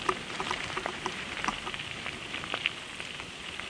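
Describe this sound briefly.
Mountain bike rolling downhill on a gravel forest road: tyres crunching over loose stones, with many small clicks and rattles from stones and the bike, over a low wind rumble.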